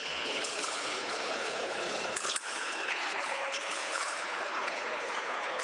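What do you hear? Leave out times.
Steady din of a large fencing hall with bouts going on, broken by a few short sharp clicks and clinks.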